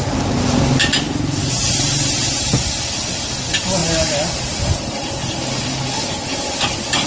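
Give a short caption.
Yellow noodles stir-frying in a wok over a gas flame: continuous sizzling, with the metal spatula scraping and clinking against the wok.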